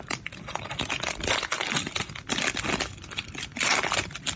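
Foil wrapper of a basketball card pack being torn open and crumpled by hand: irregular crinkling and crackling, with the sharpest crinkles about one and a half seconds in and again near four seconds.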